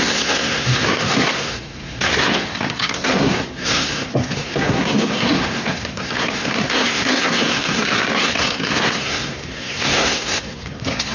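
Plastic grocery packaging crinkling and rustling as it is handled and set down on a countertop: a plastic pouch of pineapple chunks and a thin plastic produce bag of spinach. The crinkling comes in uneven spells with brief lulls.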